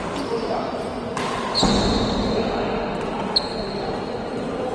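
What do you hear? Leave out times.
Badminton rally in an echoing sports hall.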